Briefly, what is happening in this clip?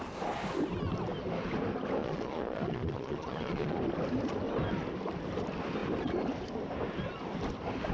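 Double-bladed kayak paddle dipping into calm water stroke after stroke, with splashing and drips from the blades.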